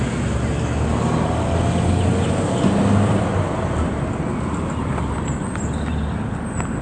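Low, steady drone of a distant engine over outdoor background noise, dying away near the end.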